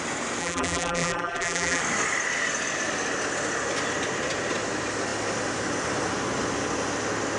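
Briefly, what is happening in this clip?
Four-wheel tram running along street track, heard from on board: steady wheel-on-rail noise and motor hum.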